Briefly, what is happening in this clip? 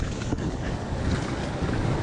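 Ocean surf surging and breaking around a kayak coming in through the shore break, with heavy wind buffeting on the microphone. The rushing is loud and continuous, without a let-up.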